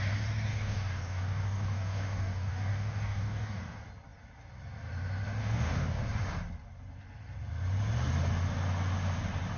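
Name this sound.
pickup truck engine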